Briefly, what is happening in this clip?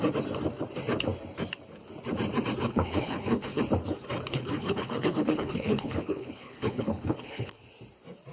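Saw blade of a pocket multitool cutting through a thin wooden branch.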